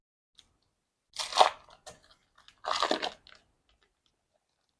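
Foil wrapper of a block of cream cheese crinkling as it is peeled open, in two short bursts about a second and a half apart.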